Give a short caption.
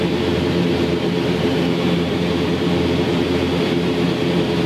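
Twin piston engines and propellers of a light twin-engine aircraft running steadily, heard from inside the cabin as a loud, even drone with a faint pulsing in its hum, over a steady rush of air.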